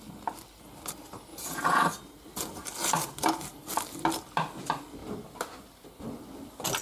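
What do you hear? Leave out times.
Light-fixture parts (the metal fixture pan, glass shade and small hardware) being handled and set down on a glass stovetop: an irregular string of clinks and knocks.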